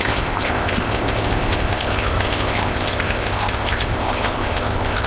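Water trickling steadily into a small garden pond, with a faint patter of ticks over a low, steady rumble.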